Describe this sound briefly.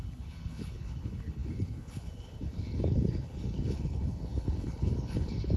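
Uneven low rumble of wind buffeting the microphone.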